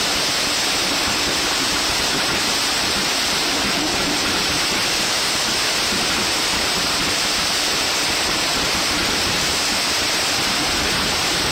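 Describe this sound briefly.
Several Category 3 firework fountains spraying sparks together: a loud, steady hissing rush with no separate bangs.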